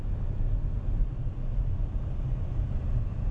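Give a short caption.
Steady low rumble of a Toyota's engine and running gear heard from inside the cabin.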